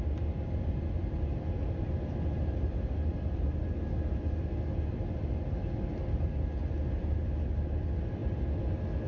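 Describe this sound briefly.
Airbus A320-232's IAE V2500 turbofan engines at takeoff power, heard from inside the cabin during the takeoff and initial climb. A steady, loud low rumble, with a few faint steady whining tones above it.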